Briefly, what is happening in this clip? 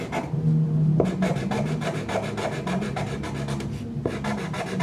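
A drawing tool rubbing back and forth across paper.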